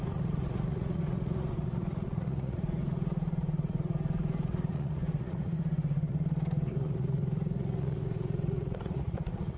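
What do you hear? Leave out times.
Small motorcycle engine running steadily under way, heard from the rider's seat as a dense low throb.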